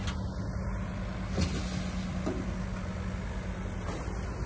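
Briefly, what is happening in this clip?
Heavy diesel construction machinery running steadily.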